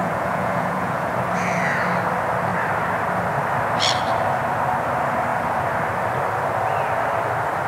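Gulls calling over a steady background hiss: a brief call about one and a half seconds in, and a shorter, louder one about four seconds in.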